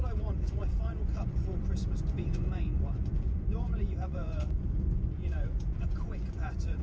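Steady low rumble of a van's cabin, engine and road noise, under a man talking.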